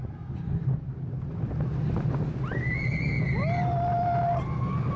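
California Screamin' steel roller coaster train running along the track, a steady rumble with light clicks and wind on the microphone. A little over two seconds in, riders let out long screams that rise sharply and then hold, two voices overlapping.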